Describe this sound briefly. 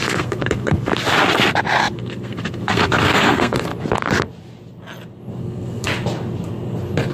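Phone handling noise: fingers and clothing rubbing and knocking against the phone's microphone in irregular clicks, scrapes and rustles.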